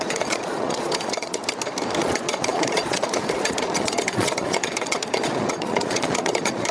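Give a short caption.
A winch motor running steadily, reeling the longline and hooked fish in up the beach.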